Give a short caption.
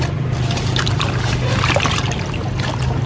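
Water splashing and trickling as hands swish and lift bunches of cilantro and green onion in a stainless steel bowl.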